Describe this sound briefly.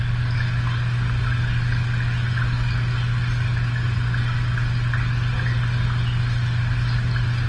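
A steady, unchanging low hum in the room.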